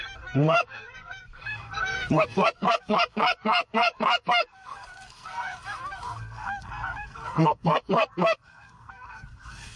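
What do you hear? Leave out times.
A flock of Canada geese honking continuously overhead, answered by about ten loud, close goose calls that each break sharply up in pitch from a low note, the hunters calling to the flock.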